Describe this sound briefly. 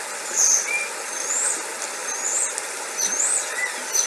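Steady hiss of rain with many birds chirping and whistling over it, a sunshower nature-sound track.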